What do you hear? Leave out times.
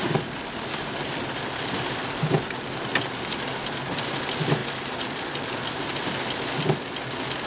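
Heavy rain drumming on a car's windshield and roof, heard from inside the cabin, with the windshield wipers sweeping.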